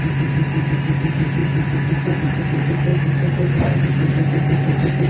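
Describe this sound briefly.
Diesel engine of a DEMU passenger train running steadily, heard from inside the driving cab.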